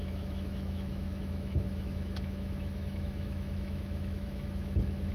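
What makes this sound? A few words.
fireworks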